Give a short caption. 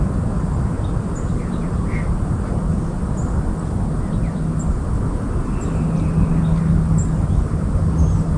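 Outdoor ambience.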